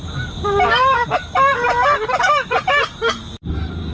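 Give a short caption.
Canada geese honking, one call after another.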